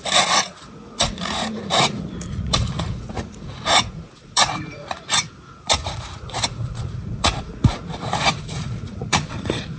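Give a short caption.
Packed snow being scraped and crunched, in short, irregular rasping strokes.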